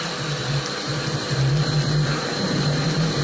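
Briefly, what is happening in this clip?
Electric drill running with a twist bit cutting into a metal cylinder held in a lathe chuck, drilling holes at the edge of the bore to form a keyway.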